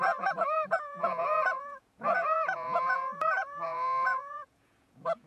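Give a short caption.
Goose honks and clucks, many in quick succession and often overlapping.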